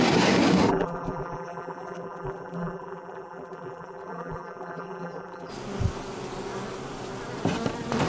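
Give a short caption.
Honeybee colony humming steadily inside a frameless Japanese box hive. A few short knocks and rustles break in.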